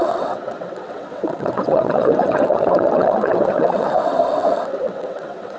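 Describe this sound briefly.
Scuba diver breathing through a regulator: a short hissing inhale.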